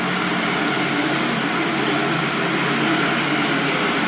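Steady stadium ambience from a football match broadcast: an even, hiss-like background noise with no distinct events.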